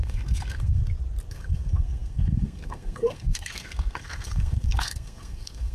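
Wet mud and water being worked by hand in a mud-filled bamboo basket while climbing perch are picked out: scattered small wet splashes, drips and clicks over a steady low rumble.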